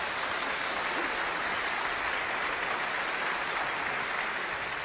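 Steady applause from a crowd, a dense even patter of many hands clapping.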